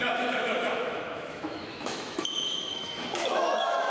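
Badminton rackets striking the shuttlecock during a doubles rally: three sharp hits in the second half. Short high squeaks from the players' shoes on the court floor come between the hits, over the voices of spectators in the hall.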